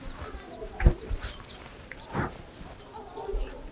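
Chickens clucking faintly in the background, with small chirps above them and a few short, soft knocks.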